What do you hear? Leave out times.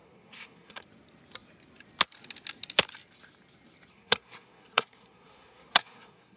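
Machete chopping a raw pig's head on a wooden block, cutting into the skull.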